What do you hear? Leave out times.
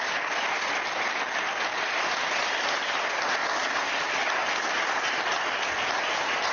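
An audience of many people applauding steadily, the clapping setting in all at once.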